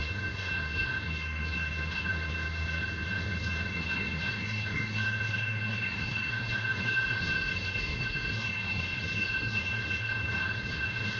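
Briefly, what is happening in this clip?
A freight train of covered hopper cars rolling past: a steady low rumble with the fast clatter of wheels on the rails, and a steady high whine held over it.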